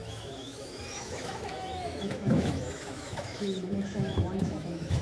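Electric RC short-course trucks racing, their motors whining up and down in pitch, with several sharp knocks of the trucks hitting the track or each other, the loudest near the middle; voices murmur in the background.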